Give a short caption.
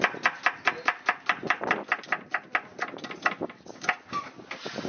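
Knife chopping onions on a wooden cutting board.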